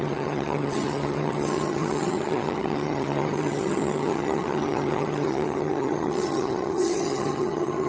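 Madrid Metro train pulling out of the station into the tunnel: a steady, loud rumble of wheels and motors, with a few brief high-pitched bursts from the wheels on the rails.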